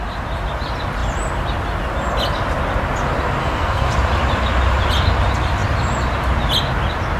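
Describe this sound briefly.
Small finches, pine siskins and goldfinches, give many short, high, faint chirps and twitters over a steady low background rumble.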